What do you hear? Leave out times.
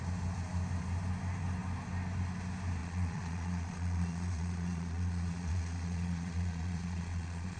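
Diesel engine of farm machinery running steadily, a low, even hum that holds the same pitch throughout.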